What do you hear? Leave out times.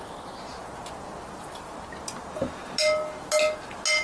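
Metal spoon stirring chimichurri in a glass bowl, knocking against the glass: a few light taps.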